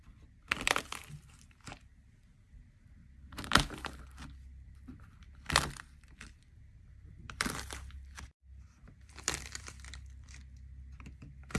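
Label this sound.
plaster clay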